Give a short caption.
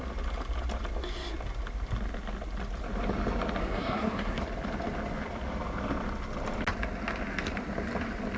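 Model railway container wagons rolling along the track, their small wheels ticking and clicking over the rail joints, over a faint steady whine.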